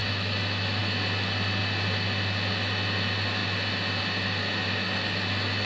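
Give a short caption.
Steady electrical hum with an even hiss, unchanging throughout.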